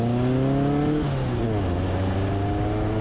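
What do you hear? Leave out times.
A dune buggy's 1600cc air-cooled VW flat-four pulls through the gears while under way.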